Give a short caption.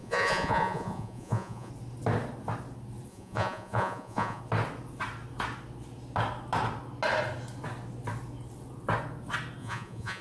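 Rice paddle knocking and tapping against a metal baking tray while cooked rice is spread and pressed.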